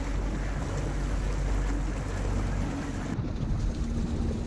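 Suzuki outboard motor running steadily at trolling speed, with wind on the microphone and water rushing past the aluminium hull.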